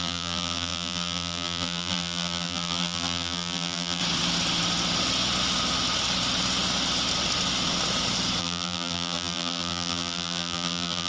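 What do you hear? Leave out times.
Compact tractor engine running steadily under load while it drives a rear-mounted rotary grass mulcher through vineyard grass: an even drone with a steady hiss above it.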